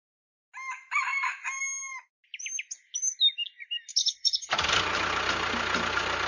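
A rooster crowing, then small birds chirping, after a moment of silence. About four seconds in, a steady, louder hum takes over.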